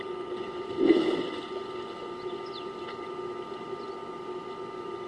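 An African elephant wallowing in a waterhole, with one loud splash of water about a second in, then quieter sloshing as it settles, over a steady background hum.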